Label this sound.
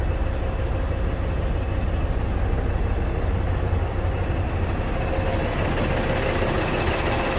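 truck engine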